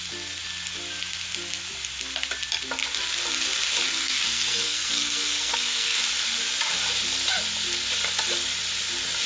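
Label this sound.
knife chopping, frying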